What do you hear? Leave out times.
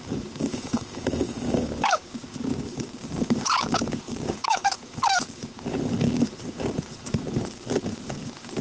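A small knife filleting an isaki (chicken grunt) on a cutting board, giving soft uneven slicing and scraping sounds.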